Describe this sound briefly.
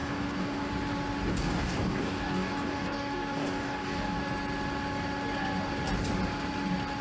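VDL SB200 Wright Commander single-deck bus heard from inside the passenger saloon while running, its engine and drivetrain giving a steady hum with a held whine over it. A few knocks and rattles come from the body.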